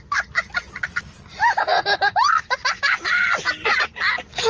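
A young child laughing hard. It opens with a quick run of short, high-pitched 'ha-ha' bursts, then turns into longer squealing laughs that rise and fall in pitch.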